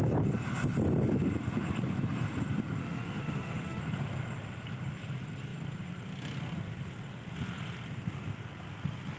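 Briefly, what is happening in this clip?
Passenger train passing close by.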